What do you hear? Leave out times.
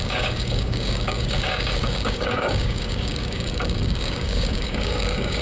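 Bicycle riding along a paved path heard from a camera on the bike.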